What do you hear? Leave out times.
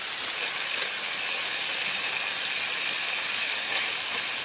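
Chicken curry sizzling and bubbling in a metal pot over a wood fire.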